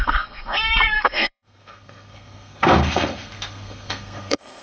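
A cat meows once about a second in, a drawn-out call that wavers in pitch. Later comes a short thump and a sharp click.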